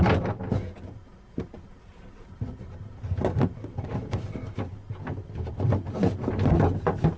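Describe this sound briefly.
Handling noise of a reinforced PVC water hose being fed through bulkhead holes in a boat's wooden cabinetry: irregular knocks and thumps with hose scraping and rustling against the wood.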